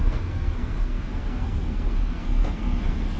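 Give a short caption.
Interior of a moving passenger train carriage: a steady low rumble of the wheels on the track, with a few faint clicks and rattles.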